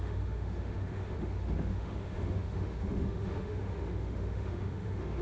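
MBTA Green Line light-rail car running along the track, heard from inside the car as a steady low rumble, with a few faint clicks about two and three seconds in.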